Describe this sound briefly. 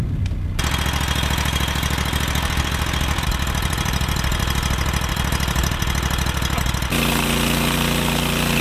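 Norwood LumberPro HD36 portable bandsaw mill's petrol engine running under load as the band blade cuts through a log. The sound changes abruptly several times.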